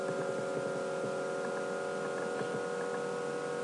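Steady electrical hum made of several constant tones, over a faint even hiss.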